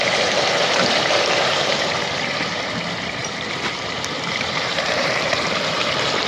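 Steady low hiss of mutton simmering in a clay pot over a wood fire, with a few faint clicks.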